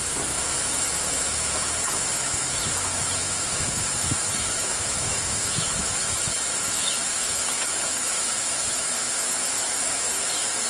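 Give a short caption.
Steam cleaner giving off a steady hiss after its full blast has stopped, with faint scrubbing of a detailing brush on the engine's plastic and metal parts.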